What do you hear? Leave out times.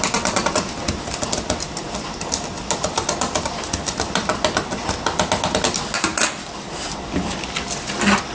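Rigid aluminium LED strip boards clicking and tapping against each other and the tiled tabletop as they are handled and lined up, in irregular clusters of sharp clicks.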